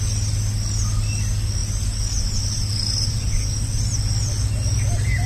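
Outdoor ambience: insects chirring steadily, high-pitched, with short chirps repeating about twice a second over a low steady hum. A few faint gliding calls come near the end.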